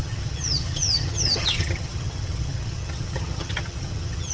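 A bird calling: three quick, high whistled notes, each falling in pitch, and then a longer falling note. The run comes about half a second in and again near the end, over a steady low rumble.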